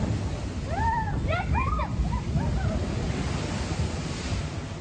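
Log flume boat plunging down a drop: rushing air and water, with wind buffeting the microphone. Riders shriek several times about a second in, then spray hisses as the log splashes into the water near the end.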